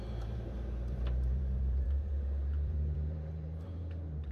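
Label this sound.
vehicle engine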